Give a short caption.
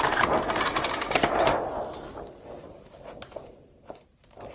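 Clear insulating roller blind being pulled down: a rapid mechanical rattle from the roller as the sheet unrolls.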